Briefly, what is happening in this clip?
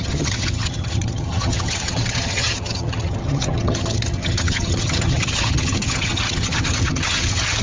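Aluminium foil crinkling and crackling as it is unwrapped by hand.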